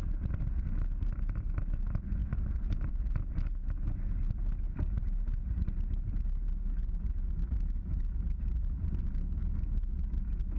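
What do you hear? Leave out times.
Polaris 900 side-by-side engine running steadily while driving a rough dirt trail, a continuous low drone.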